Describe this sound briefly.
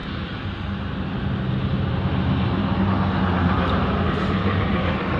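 Steady drone of an idling engine.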